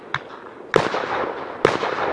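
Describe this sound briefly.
Fireworks display.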